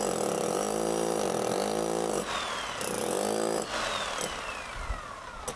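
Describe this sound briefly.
Electric demolition hammer with a chisel bit breaking into a stone block wall, running in three bursts with short pauses. In each pause a whine falls away in pitch.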